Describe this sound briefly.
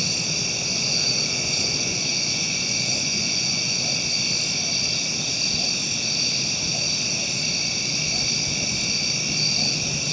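Steady chorus of night insects, several high pulsing trills layered together, over a steady low hum.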